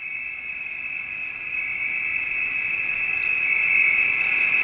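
Steady, high-pitched insect-like chirring, like crickets, with a fast pulsing shimmer above it, fading in gradually and growing louder.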